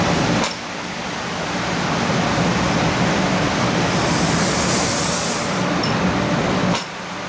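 N700 series Shinkansen train rolling slowly past at close range: a steady hiss over a low hum. Two sharp clicks come about half a second in and again about six and a half seconds in.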